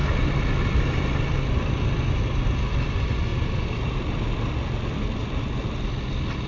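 Motorcycle engine running steadily while cruising, heard from the rider's seat.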